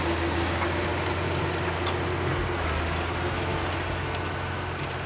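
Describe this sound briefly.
Case IH Quadtrac 600 tracked tractor's diesel engine running steadily under load while pulling a nine-furrow mounted plough through stubble, its pitch wavering slightly.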